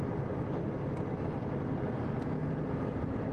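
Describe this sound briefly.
KiHa 75 diesel railcar running between stations, heard from inside the car: a steady diesel engine drone over the running noise of the train.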